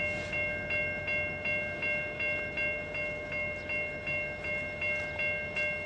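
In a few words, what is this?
locomotive bell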